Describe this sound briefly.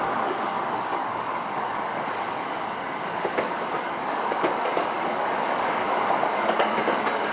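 NJ Transit passenger coaches rolling past at speed in a steady rush of wheel and rail noise.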